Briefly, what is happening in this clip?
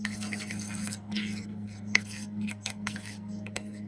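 Steel spoon scraping and stirring thick shampoo in a stainless steel bowl, a run of short scrapes.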